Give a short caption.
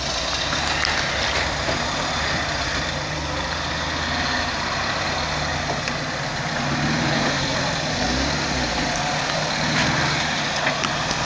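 Small off-road 4x4's engine running steadily at low revs as it crawls over a rocky trail.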